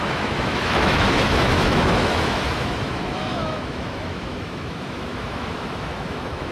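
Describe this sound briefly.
Small ocean waves breaking and washing up a sandy beach.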